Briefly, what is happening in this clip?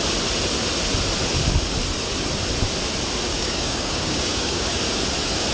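Steady rush of river water pouring over a stone weir into the pool below.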